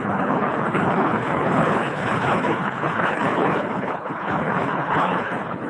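Loud, steady wind rush and rumble on a helmet-mounted camera's microphone as a mountain bike is ridden fast down a dry dirt trail, with the tyres' rattle on the ground mixed in.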